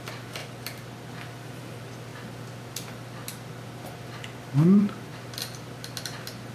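Small precision screwdriver working tiny screws out of a tablet's Mini PCIe wireless card: scattered light metallic clicks and ticks, a little busier near the end.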